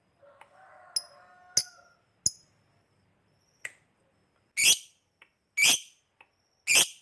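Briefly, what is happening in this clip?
Lovebird calling.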